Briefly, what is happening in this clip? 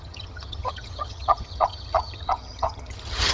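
A hunter's turkey call giving a run of about seven evenly spaced hen yelps, used to call to a gobbler.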